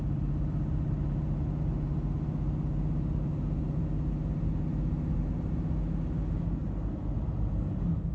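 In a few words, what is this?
truck engine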